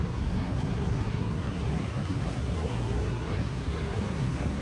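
City street traffic, cars and motorbikes passing, heard as a steady low rumble.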